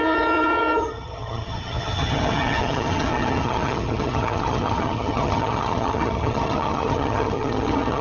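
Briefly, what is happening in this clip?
Indian Railways trains sounding their horns.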